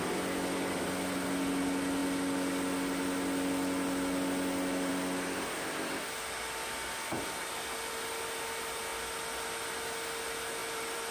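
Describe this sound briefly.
A table-mounted power cutter's motor running continuously with a steady high whine.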